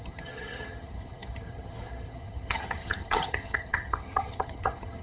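Light clicking at a computer: a few scattered faint clicks, then a quick run of about ten sharper clicks about halfway through.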